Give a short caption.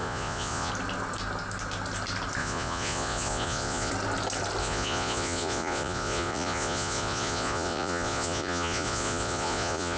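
Kebabs in a thick yogurt gravy sizzling and bubbling as they are fried down in an enamel karahi, a steady hiss with scattered clicks and scrapes of a wooden spatula against the pan.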